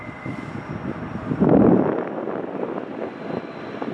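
Wind buffeting the microphone, with one short loud gust just under two seconds in, over the faint sound of a CSX intermodal freight train still far off down the track.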